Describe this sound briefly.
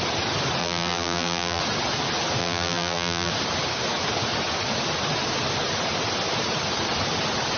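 Waterfall running loud and steady, an even rush of falling water with no change in it.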